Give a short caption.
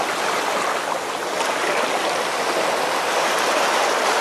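Small waves breaking and washing up a sandy beach among rocks.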